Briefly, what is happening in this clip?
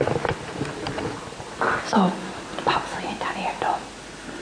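Whispered speech close to the microphone.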